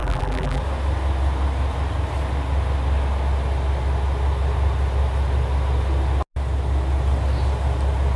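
KiHa 185 diesel railcar standing at the platform, its diesel engine idling with a steady low rumble. The sound breaks off for an instant about six and a half seconds in.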